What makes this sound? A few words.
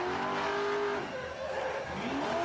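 engine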